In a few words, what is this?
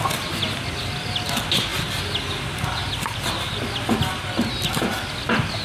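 knife chopping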